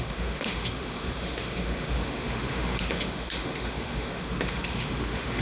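Topps baseball cards being flipped through by hand, giving a faint, irregular scatter of light clicks and slides of card stock against card stock.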